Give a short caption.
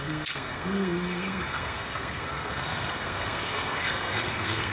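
Birds chirping outdoors.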